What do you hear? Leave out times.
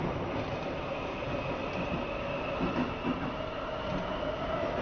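Bucharest metro train heard from inside the car while running through the tunnel: a steady loud rumble of wheels on rails.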